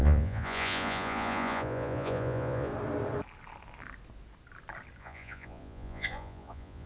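Shower spray hissing briefly, then water poured from an electric kettle into a mug. The pour stops abruptly about three seconds in, followed by a few faint light clicks.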